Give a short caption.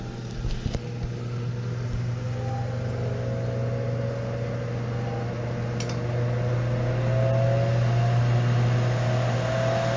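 Ninja Foodi XL Grill & Griddle running in grill mode: a steady fan whir with a strong low hum and a faint whine that slowly rises in pitch.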